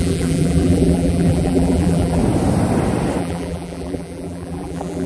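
Sea surf breaking and washing up over a sand-and-pebble beach, the rush of water swelling to its loudest about a second in, then drawing back and easing.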